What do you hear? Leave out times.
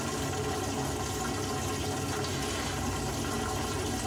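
Beko WTKB4011W front-loading washing machine on its wash cycle: soapy water sloshing in the turning drum.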